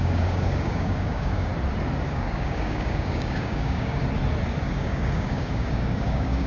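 Steady city street traffic noise, with a low rumble of cars and vehicles driving past on a multi-lane road.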